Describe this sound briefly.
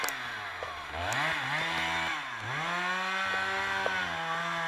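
Two-stroke chainsaw cutting timber.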